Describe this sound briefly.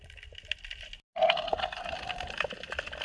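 Underwater sound through a diving camera: moving water with a constant crackle of tiny clicks and a steady hum. Low rushes of water come and go.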